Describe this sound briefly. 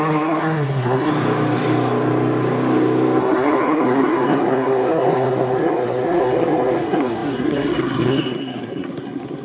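Motorcycle engine running steadily as the bike rides along.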